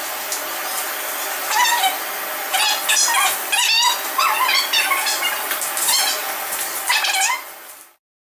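Pot of soup boiling on a gas burner, a steady hiss. From about one and a half seconds in, a run of short high-pitched calls sounds over it, loudest around the middle, ending about a second before the end.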